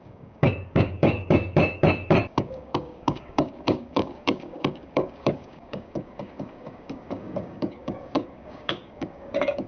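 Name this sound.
spoon and cup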